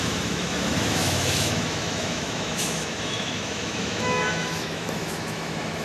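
Steady low background rumble, with a brief pitched tone about four and a half seconds in.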